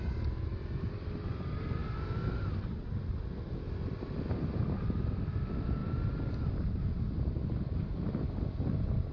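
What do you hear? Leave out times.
BMW R1150RT's boxer twin engine pulling away and accelerating up through the gears.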